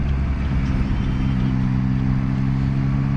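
Yamaha R6 inline-four engine running at road speed under a constant rush of wind and road noise; a steady engine note settles in about half a second in and holds.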